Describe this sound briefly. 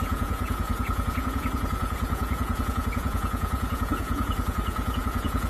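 Motorcycle engine idling, a steady, rapid low putter.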